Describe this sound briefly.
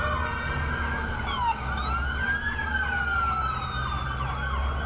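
Several fire engine sirens wailing together, their rising and falling pitches overlapping out of step, over a steady low engine rumble.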